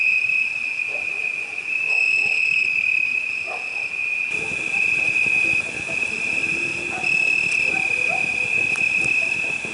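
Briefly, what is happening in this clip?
Cricket trilling steadily, one unbroken high-pitched tone that swells and eases slightly in loudness.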